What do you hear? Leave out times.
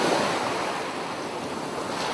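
Ocean waves washing.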